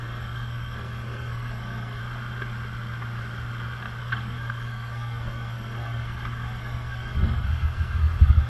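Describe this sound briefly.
The dinghy's small outboard motor running at low speed with a steady hum.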